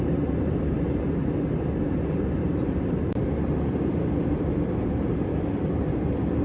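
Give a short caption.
Steady low rumble of an Airbus A320-200 airliner heard from inside the passenger cabin: engine and airflow noise, with a faint steady hum.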